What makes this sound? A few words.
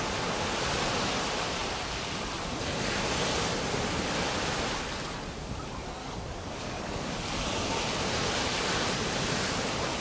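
ocean waves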